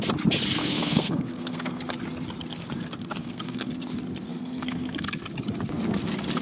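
Garden hose spraying water over an engine bay, cutting off about a second in; after it, quieter short squirts of a trigger spray bottle of Simple Green cleaner.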